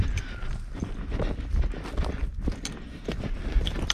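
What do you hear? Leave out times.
Footsteps crunching over dry pine needles and twigs on a forest floor, with sharp crackles of twigs snapping underfoot.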